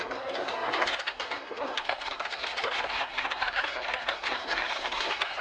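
Subaru Impreza rally car at speed on gravel, heard from inside the cabin: the engine running under a dense rattle of gravel and stones pinging against the underside and wheel arches.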